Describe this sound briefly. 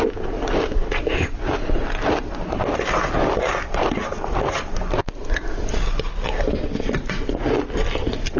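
Matcha-coated ice being bitten and crunched in the mouth.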